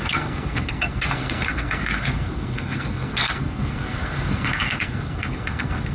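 Light clicks and taps of small plastic and metal parts being handled and fitted into a foam-dart blaster's plastic shell: the magazine release catch and its spring. The clicks are scattered and irregular, with two sharper ones about a second in and halfway through.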